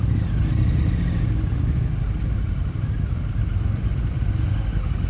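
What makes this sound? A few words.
motorcycle engine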